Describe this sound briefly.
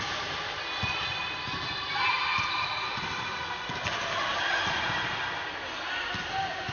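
Volleyball rally: the ball is struck several times by hands and thuds on the court, with sharp hits spread through the rally. Players' voices call out and chatter throughout, echoing in a large sports hall.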